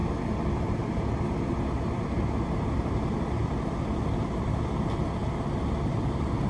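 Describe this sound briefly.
Fire engines' diesel engines running at the scene, a loud, steady drone.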